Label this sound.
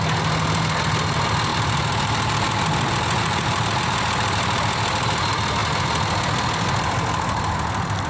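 car engine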